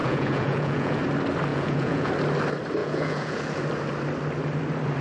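Wind rushing over the microphone and choppy river water, with a steady low engine hum underneath. The rushing eases slightly about three seconds in.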